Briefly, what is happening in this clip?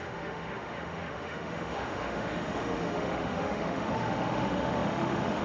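Engines of heavy construction machinery running steadily.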